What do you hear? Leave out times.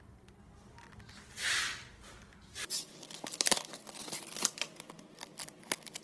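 Hands handling a sketching pencil set: irregular rustling and crinkling with scattered sharp clicks and taps as the cutter knife, pencils and pencil tin are picked up and moved.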